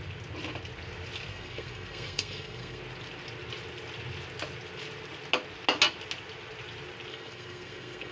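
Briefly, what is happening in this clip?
Ground pork with onion and garlic sizzling steadily in a wok as it browns, while a metal spoon stirs it, scraping and knocking sharply against the pan. The knocks come in short clusters.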